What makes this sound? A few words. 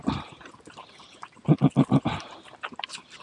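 sheep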